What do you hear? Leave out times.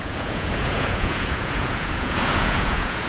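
Strong wind buffeting the microphone with a heavy rumble, over the wash of a rough, choppy sea.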